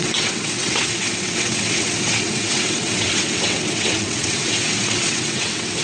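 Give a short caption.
Fried rice sizzling in a hot wok while a metal wok spatula stirs and tosses it.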